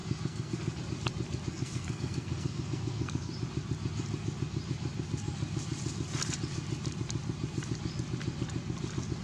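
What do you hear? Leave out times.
An engine running steadily at idle, a fast, even, low pulsing that does not change. A few light crackles sound over it.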